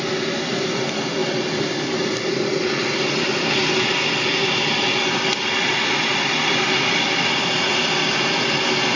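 Southworth steam boiler feed pump running steadily on steam, a fast even mechanical running sound as it pumps water into the boiler. A hiss grows louder about three and a half seconds in.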